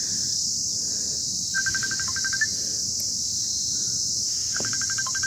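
Steady, high-pitched chorus of insects in a forest, with a small bird twice singing a short phrase of rapid repeated notes that ends on a higher note, about one and a half and four and a half seconds in.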